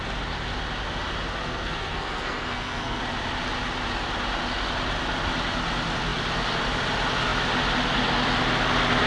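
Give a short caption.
Semi-truck tractor's diesel engine running steadily, growing gradually louder.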